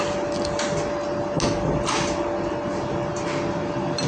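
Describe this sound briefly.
A metal spoon clicking against a ceramic bowl and plate while scooping tuna spread and spreading it on bread: several sharp clicks.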